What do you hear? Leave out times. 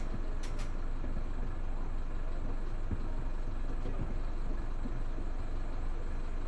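Bus diesel engine idling steadily, heard from inside the driver's cab.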